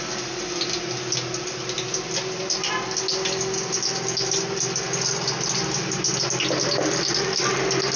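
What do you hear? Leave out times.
Chopped onions sizzling in hot oil in an aluminium kadai, with scattered pops.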